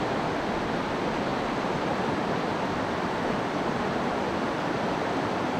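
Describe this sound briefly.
Steady rush of a fast-flowing river over rocks, white water running without a break.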